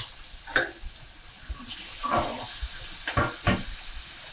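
Sliced onions and ginger-garlic paste frying in oil in a non-stick pan: a faint, steady sizzle, broken by several short scrapes and taps of the spoon stirring them.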